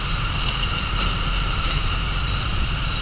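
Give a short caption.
Busy street traffic: a steady wash of many scooter and motorbike engines, with cars and buses passing.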